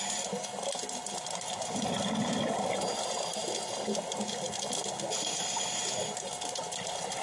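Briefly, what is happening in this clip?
Scuba diver's regulator breathing underwater, heard through the camera housing.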